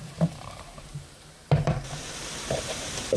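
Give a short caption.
Sharp plastic knocks and taps from lowering and closing the lid of a Recolte Smile Baker doughnut maker.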